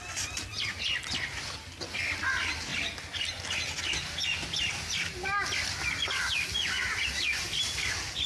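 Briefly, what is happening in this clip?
Birds chirping, many short rising and falling calls throughout, over the soft rustle of dry straw and chopped green fodder being mixed by hand in a concrete trough.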